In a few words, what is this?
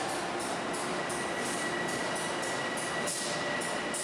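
passenger train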